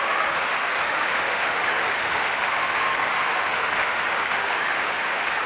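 Crowd applauding, a steady dense clapping that holds level and then cuts off abruptly.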